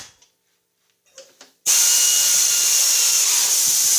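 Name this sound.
air ratchet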